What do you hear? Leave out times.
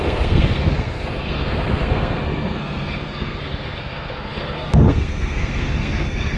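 Wind rushing and buffeting over a helmet-mounted camera's microphone during a parachute descent under an open MC-6 canopy.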